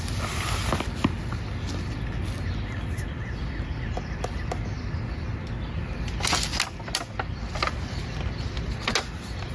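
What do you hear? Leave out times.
Hands working nursery plant pots and potting soil: a brief rustle.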